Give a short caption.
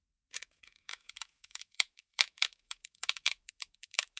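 Hook-and-loop (Velcro) fastener crackling and ripping as Velcro-joined toy fruits are cut in half with a knife and pulled off a Velcro disc. There are about five loud crackling rips.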